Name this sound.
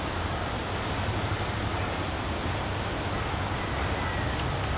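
tamarin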